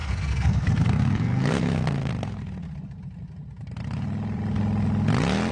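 Custom chopper motorcycle's engine revved twice: it climbs from about half a second in and falls back after two seconds, then climbs again near four seconds and drops back near the end.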